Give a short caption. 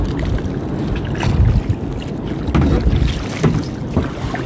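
Kayak being paddled at sea: a steady low wind rumble on the microphone.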